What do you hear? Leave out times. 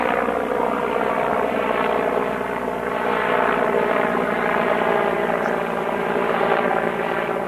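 Mil Mi-24P attack helicopter in flight, its main rotor and twin turboshaft engines giving a steady, even drone.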